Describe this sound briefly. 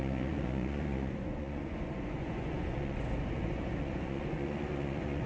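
Engine and running noise of a MAN NG313 articulated city bus heard from inside the passenger cabin, a steady low hum.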